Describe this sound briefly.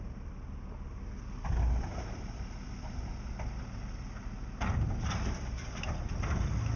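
Labrie automated side-loader garbage truck on a Freightliner chassis.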